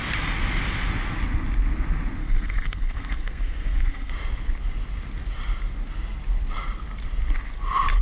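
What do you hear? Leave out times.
Skis running through powder snow on a fast descent, a steady rushing hiss with wind buffeting the helmet-mounted microphone.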